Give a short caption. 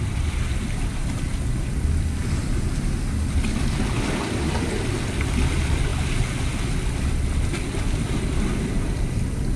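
Wind buffeting the microphone in uneven gusts over sea water washing against shoreline rocks.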